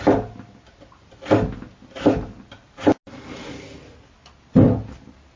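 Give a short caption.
Kitchen knife chopping cherry tomatoes and watermelon on a wooden cutting board.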